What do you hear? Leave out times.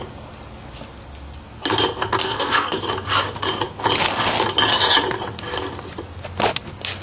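Daniel Defense barrel nut being spun by hand onto the greased threads of an AR-15 upper receiver.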